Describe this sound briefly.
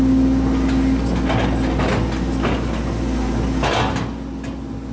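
Hydraulic excavator engine running steadily, heard from inside the cab.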